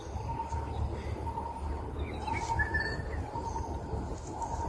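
Birds chirping and calling, with a short run of chirps and one brief held note about halfway through, over a steady low rumble.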